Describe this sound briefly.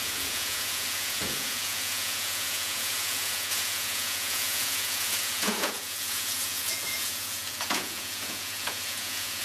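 Pork, carrot, green pepper and onion sizzling in oil in a frying pan, a steady hiss.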